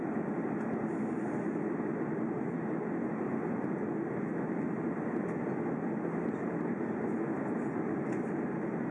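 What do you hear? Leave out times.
Steady cabin noise of an Airbus A330 in flight, heard inside the cabin: an even, unbroken rumble of engine and airflow noise.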